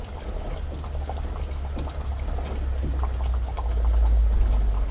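Wooden spoon stirring thick soup in a stainless steel saucepan, with small scrapes and clicks against the pan as the soup simmers. A steady low rumble runs underneath and grows louder towards the end.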